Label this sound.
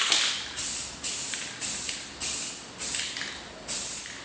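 spray can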